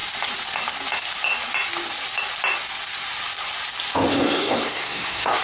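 Chopped onion sizzling steadily in hot sunflower oil in a frying pan, with a wooden spoon clicking, scraping and now and then knocking as the onion is stirred.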